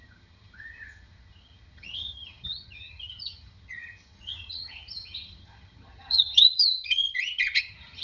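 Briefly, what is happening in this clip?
Oriental magpie-robin singing.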